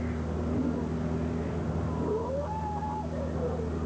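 Steady low hum of a tour boat's motor, with a few brief wavering higher calls over it in the middle.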